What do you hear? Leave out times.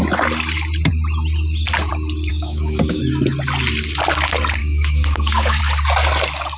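Water sloshing and trickling as a bamboo pole is worked through a lake from a small boat, with many short sharp knocks scattered throughout, over a steady low rumble.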